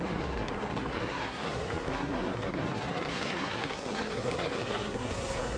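Wind buffeting an onboard camera microphone over the steady whine of a hexacopter's electric motors and propellers in flight. The motor whine comes through more clearly again in the second half.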